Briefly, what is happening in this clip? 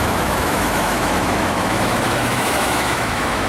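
Street traffic and car engines passing.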